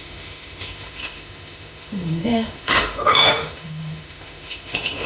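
Cookware clattering against a non-stick frying pan as frozen mixed vegetables are tipped into fried rice: two sharp knocks about half a second apart a little past the middle, the second ringing briefly, over a faint sizzle.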